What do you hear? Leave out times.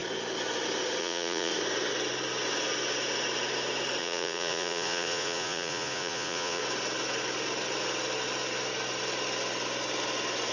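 John Deere farm tractor's diesel engine running hard under load, pulling a weight-transfer sled, with a steady rattle from the rig.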